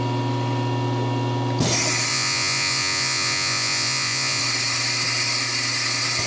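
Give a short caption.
Compressed air hissing steadily through the Hurco VM1 CNC mill's spindle as the pneumatic drawbar is released.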